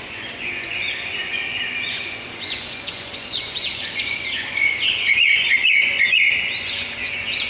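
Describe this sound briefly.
Birds chirping and twittering in a dense stream of short high calls.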